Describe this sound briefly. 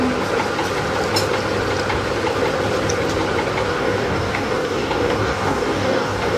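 A steady, unchanging mechanical hum, like a motor running.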